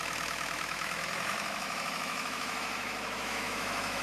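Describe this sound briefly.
Deutz four-cylinder diesel engine of a trailer-mounted concrete pump, running steadily.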